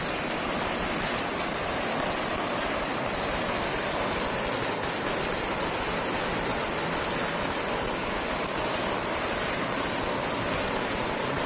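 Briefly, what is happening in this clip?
Firecrackers and fireworks going off without a break, their bangs and crackles blurring into one steady, loud wall of noise.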